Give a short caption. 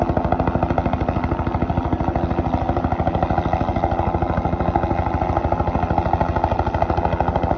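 Helicopter flying low overhead and nearby.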